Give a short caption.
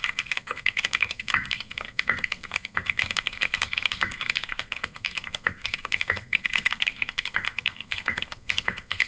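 Continuous typing on an MC-76K "Fat Boy" mechanical keyboard with lubed Cherry MX Vintage Black linear switches and SA-profile keycaps, in an aluminium-topped case with no sound dampening.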